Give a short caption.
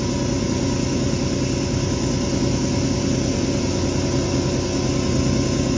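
EPS 200 common-rail injector test bench running a new 1.6 TDI piezo injector through its full-load delivery test at about 1650 bar rail pressure.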